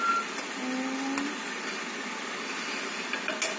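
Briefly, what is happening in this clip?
Spatula knocking and scraping against a frying pan of pan-fried dumplings.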